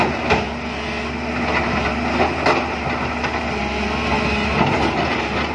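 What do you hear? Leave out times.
Diesel engine of a JCB tracked excavator running steadily under load while its bucket digs into a rocky hillside, with irregular knocks and clatter of rock and soil.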